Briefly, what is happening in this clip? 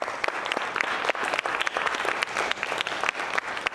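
Audience applauding.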